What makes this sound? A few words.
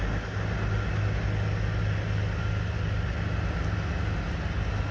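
truck engine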